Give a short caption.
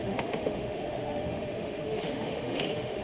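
Steady low din of an indoor go-kart track, heard through a kart-mounted action camera, with a few sharp clicks.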